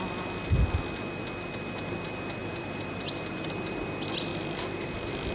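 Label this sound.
ticking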